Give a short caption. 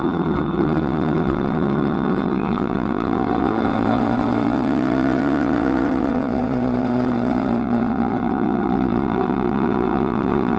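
Engine of a moving road vehicle running under way, with road and wind noise.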